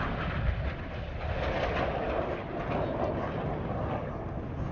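Jet noise from a BAE Hawk T1 of the Red Arrows, its single Adour turbofan giving a steady rushing roar as it flies past.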